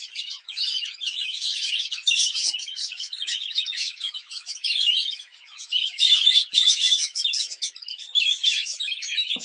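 A flock of budgerigars chattering and chirping continuously, many birds at once.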